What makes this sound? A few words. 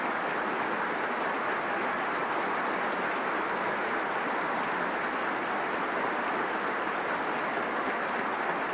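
applause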